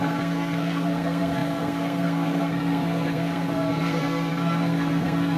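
Random orbital sander running steadily over a cured epoxy resin and wood-slice tabletop, giving an even, unbroken motor hum.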